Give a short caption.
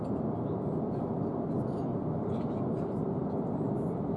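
Steady in-flight cabin noise of an Airbus A350-900, a constant rush of airflow and engine rumble.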